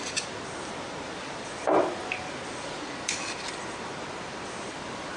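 Knife spreading jam on soft curd over cling film, giving a few light clicks and taps, with one louder tap about one and a half seconds in.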